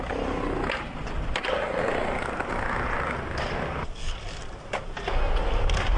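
Skateboard wheels rolling over concrete, with several sharp clacks of the board hitting the ground; the loudest comes about one and a half seconds in, and a deep rolling rumble builds near the end.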